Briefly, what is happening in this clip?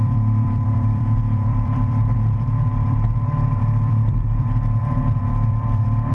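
Motorboat engine running steadily at towing speed.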